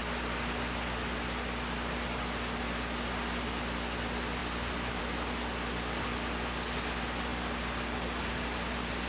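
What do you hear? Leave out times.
Seawater aquarium's pump and water circulation: a steady rushing hiss of moving water over a low, even motor hum.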